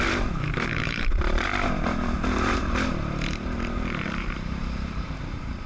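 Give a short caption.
Dirt bike engine running and revving up and down as the bike rides a bumpy dirt trail, heard from a helmet-mounted camera, with knocks and rattles from the bumps now and then.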